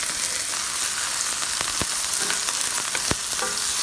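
Chopped garlic and green onions sizzling in hot oil in an enamelled cast-iron braiser, stirred with a wooden spatula. A few sharp clicks of the spatula against the pan sound over the steady sizzle.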